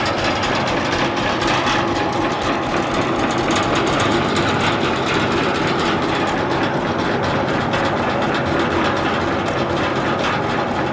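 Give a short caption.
Stationary natural gas engine running steadily, with a fast, even mechanical beat.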